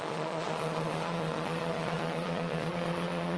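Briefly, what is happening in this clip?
Racing car engines running on the circuit: a loud, steady engine drone whose pitch shifts up and down.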